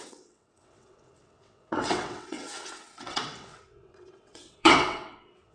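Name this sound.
cooking pot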